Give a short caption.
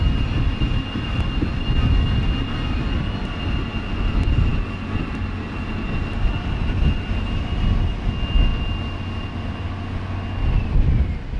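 Ultra Heavy-Lift Amphibious Connector prototype running: a low engine rumble under a steady high whine.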